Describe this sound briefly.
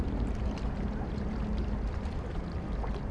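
Steady wash of harbour water against the quay under a low, even hum.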